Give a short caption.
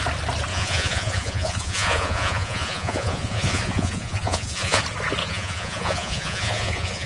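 Muddy water splashing and trickling as a woven bamboo fish basket is worked through a shallow stream pool and lifted, with water running out through its weave.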